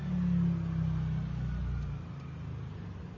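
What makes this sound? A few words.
vehicle engine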